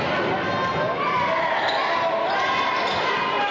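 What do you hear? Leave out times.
A basketball bouncing on a hardwood gym floor during live play, with many voices calling and shouting throughout, echoing in the gym.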